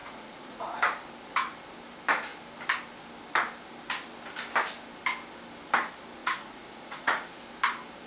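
Table tennis rally: the ball clicks off the paddles and bounces on the table, a sharp tick about every half second, starting about a second in.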